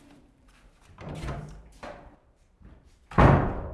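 Chalk scraping on a blackboard in two strokes, followed near the end by a single loud thump that dies away over about half a second.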